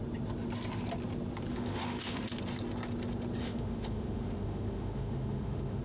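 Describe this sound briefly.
Low, steady hum of a car's cabin, with a few faint, short clicks and mouth sounds as a drink is sipped through a straw from a foam cup.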